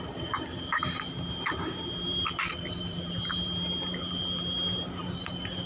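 Short, irregular clicks and taps of hands unhooking a small fish, pulling the hook and rig out of its mouth, over a steady high-pitched whine.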